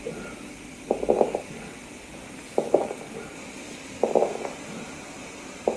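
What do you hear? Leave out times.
Crepitation heard through a stethoscope.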